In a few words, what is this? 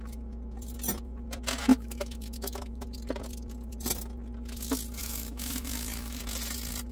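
cutlery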